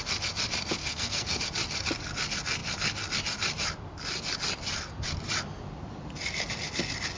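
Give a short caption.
A hand brush scrubbing the pad-guide surfaces of a KIA Ceed front brake caliper bracket in rapid back-and-forth strokes, stopping briefly several times. This is cleaning the guides where the brake pads sit.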